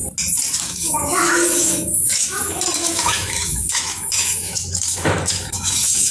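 Metal utensil clinking and scraping against a small steel bowl as crushed soaked figs are knocked out into a steel pan of boiling milk: a series of sharp metallic clicks.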